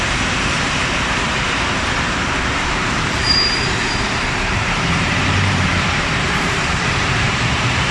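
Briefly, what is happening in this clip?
Steady city street traffic noise from cars and a bus in slow-moving traffic.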